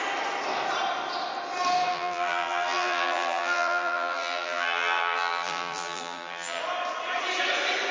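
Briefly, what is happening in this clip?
Players' voices shouting and calling across a reverberant sports hall during a futsal match, with sharp knocks of the ball being kicked and bouncing on the wooden floor.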